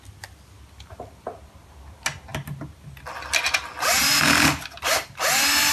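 Small cordless drill-driver on its lowest torque setting driving screws into a thin aluminium bracket, in two short runs about three and five seconds in, each rising in pitch as the motor spins up. Faint handling clicks come before them.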